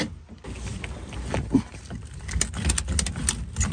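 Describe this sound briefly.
Ratchet strap being cranked tight around a pickup truck's plastic fuel tank to hold it back in its seat.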